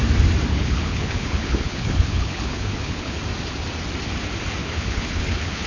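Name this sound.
rain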